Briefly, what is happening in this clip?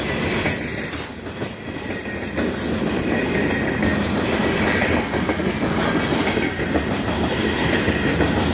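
A slow freight train's covered hopper cars rolling past on steel wheels: a steady rumble with clatter over the rail joints, and a faint high wheel squeal that comes and goes.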